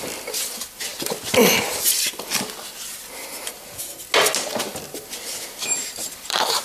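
Honda CB450T rear wheel being wrestled out of the swingarm after its stuck axle came free: three sharp clunks of the wheel and tyre knocking against the frame, the loudest about one and a half seconds in, with softer rubbing and scraping between them.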